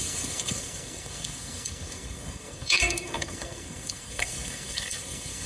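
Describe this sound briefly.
Boiling water ladled over a hanging duck in a cast-iron wok: quiet trickling and dripping.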